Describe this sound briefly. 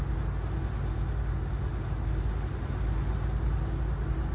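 Power boat engine idling steadily: a loud, even low rumble with a steady hum above it.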